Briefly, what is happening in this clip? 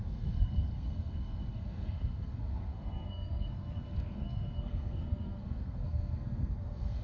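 Steady low outdoor rumble, like distant traffic.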